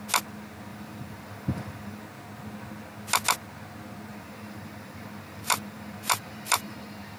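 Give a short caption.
Computer mouse button clicks.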